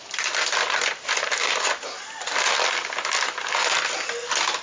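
Crinkly packaging rustling and crumpling in irregular bursts as it is handled and opened.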